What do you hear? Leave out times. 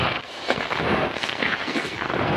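KA Pasundan passenger coaches passing close by: a heavy rumble and clatter of steel wheels on the rails, with several brief high squeals that fall in pitch.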